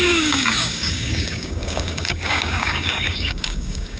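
Fishing reel spool whirring out on a cast, a whine that falls in pitch over about a second as the spool slows. A few sharp clicks follow, the loudest about halfway through, and another cast's whine starts right at the end.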